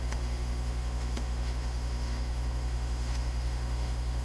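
Steady low electrical mains hum, with a few faint clicks from a hand handling a board-book page.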